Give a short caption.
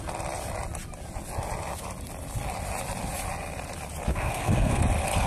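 Plastic wheels of a small toy truck rolling and crunching over dry, gravelly dirt.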